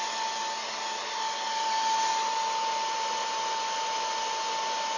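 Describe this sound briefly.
Handheld hair dryer blowing steadily with a high whine, drying a coat of crackle medium on a ceramic piece.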